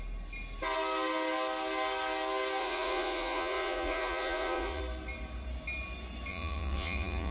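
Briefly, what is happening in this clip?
EMD GP50 diesel locomotive rumbling low at slow speed while a mechanical crossing bell rings steadily.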